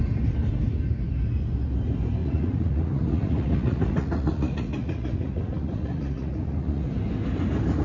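BNSF double-stack intermodal freight cars rolling past close by: a loud, steady rumble of steel wheels on the rails, with some clicking of the wheels over the track.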